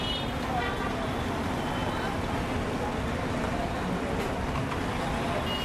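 Steady traffic noise from motorbikes, scooters and cars around a busy roadside petrol pump, with background voices and brief high horn toots near the start and near the end.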